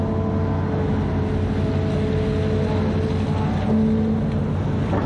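Amphibious excavator's diesel engine running steadily: a continuous low drone with a few higher whining tones over it that come and go.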